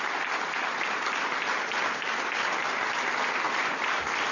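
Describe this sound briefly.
Audience applauding.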